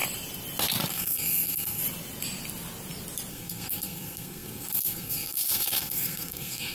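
Close handling sounds of paper crafting: scattered short clicks, clinks and paper rustles as a plastic glue tube is squeezed onto a rolled strip of quilling paper, with the loudest clicks about half a second in and around five and a half seconds in.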